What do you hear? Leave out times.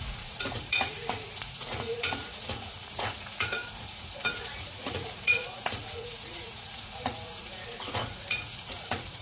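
Sliced onions frying in oil in an aluminium pressure cooker, with a steady sizzle. A metal ladle scrapes and clinks against the pot in frequent irregular knocks as they are stirred, being sautéed until translucent.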